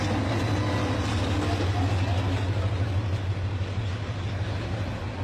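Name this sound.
train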